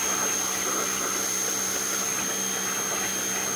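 Ryobi 2000 PSI electric pressure washer running steadily, its water jet spraying against vinyl siding: an even motor-and-pump drone with a steady hum and a thin high-pitched whine over the hiss of the spray.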